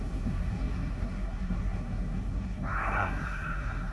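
Air rushing steadily out of a Ford Mustang S197's passenger dash vent, driven by a newly fitted interior blower motor at a high fan setting. There is no squeal: the new motor runs quietly. A short higher sound breaks in about two and a half seconds in.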